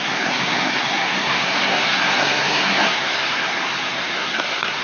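Steady rushing of wind and rain over floodwater, with a few sharp clicks about four and a half seconds in.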